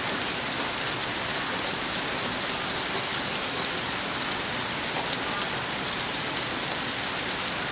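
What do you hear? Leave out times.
Steady rain falling on ginkgo tree leaves, with scattered sharper taps of single drops.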